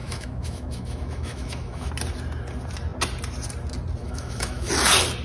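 Blue painter's masking tape crackling and clicking as it is unrolled and pressed down along an edge, with a louder, longer rip about four and a half seconds in as a length is pulled off the roll.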